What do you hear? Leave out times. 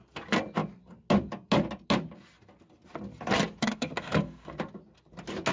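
Knocks, clicks and rubbing of a desktop PC case's side panel being handled and pushed back into place.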